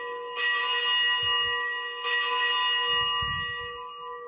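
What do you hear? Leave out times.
A bell rung at the elevation of the chalice after the consecration at Mass.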